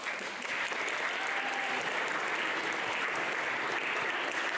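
Audience applause: many people clapping in a dense, steady patter that starts abruptly.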